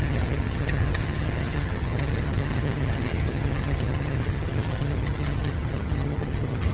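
HO scale model freight train, hauled by a GP38-2 diesel locomotive model, rolling along the track: a steady low hum and rumble with a patter of small clicks from the wheels on the rails.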